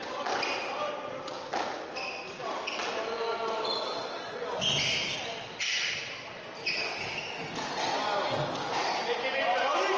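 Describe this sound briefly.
A squash ball being struck by rackets and hitting the court walls and floor, sharp knocks at irregular intervals echoing in a large hall, with voices in the background.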